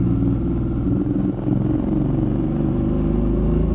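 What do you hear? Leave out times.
Suzuki V-Strom 650's V-twin engine running on the move, its pitch rising and falling with throttle and gear changes.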